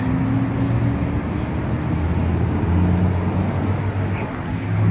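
A motor vehicle's engine running steadily as a low hum, with scattered faint clicks over it.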